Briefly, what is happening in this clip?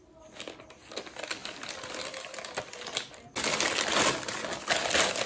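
Plastic packaging crinkling and rustling by hand as a poly mailer and the plastic bag around an acrylic pen holder are opened and handled, with some tearing of plastic.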